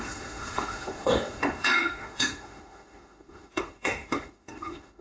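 Steel spoon stirring thick gravy in a coated cooking pot, scraping and knocking against the pot's sides and rim in a string of irregular clinks.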